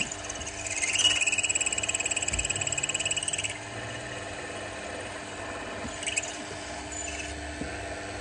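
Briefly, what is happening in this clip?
Milling machine spindle running steadily while a twist drill cuts through a metal casting lug in several separate pecks, each a hissing cutting noise.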